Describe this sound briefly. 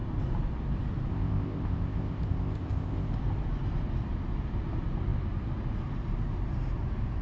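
Alstom Metropolis metro train running on its elevated track, heard from inside at the front window: a steady low rumble of wheels on rail while the train brakes from about 75 to 46 km/h into a station.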